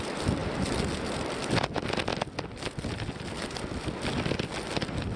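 Storm-force wind in a blizzard, buffeting the microphone in uneven gusts with a heavy low rumble and a brief lull a little before the middle.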